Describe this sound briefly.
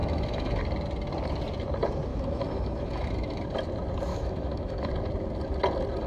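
Bicycle rolling over stone paving, heard through a handlebar-mounted camera: a steady rumble of tyres and rattling, with a few sharp knocks.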